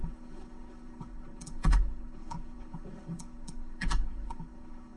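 Computer mouse clicks and keyboard key presses: scattered light clicks, with louder ones near the start, about two seconds in and about four seconds in, over a faint steady hum.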